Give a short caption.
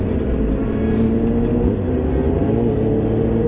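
Suzuki GSX-R 750's inline-four engine running under way, heard from the bike. Its pitch holds steady.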